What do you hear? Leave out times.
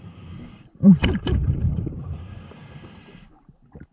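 Scuba diver breathing through a regulator underwater: exhaled bubbles rumble, with muffled, wavering vocal sounds from the diver through the mouthpiece.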